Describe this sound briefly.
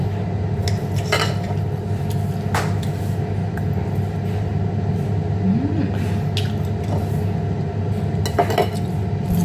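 Knife and fork clinking and scraping on a ceramic plate while cutting steak, with sharp clinks scattered through.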